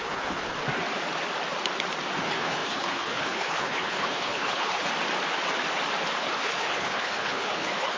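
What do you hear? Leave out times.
Steady rush of running water, even and unbroken.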